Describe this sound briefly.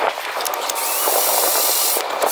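Cordless drill running at low speed, a small bit boring a pilot hole into a steel ball-joint rivet.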